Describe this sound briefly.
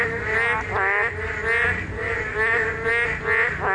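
A breeding chorus of boreal digging frogs (Korean narrow-mouthed toads).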